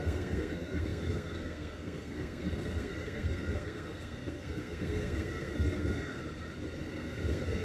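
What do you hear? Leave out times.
Amtrak passenger train passing slowly under a speed restriction.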